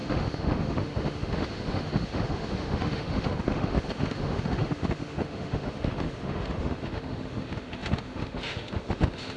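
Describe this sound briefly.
Wind buffeting the microphone of a camera on a moving motorcycle, with the motorcycle's engine running steadily underneath.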